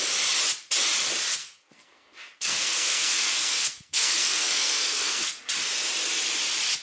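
Compressed air hissing from a handheld air tool on a shop air hose, released in five separate blasts of about a second each with short breaks between them.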